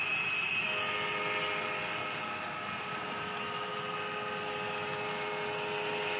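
Freight train sound: a multi-chime train horn holds a long chord that breaks briefly about half a second in and cuts off near the end, over the steady rolling noise of the passing cars.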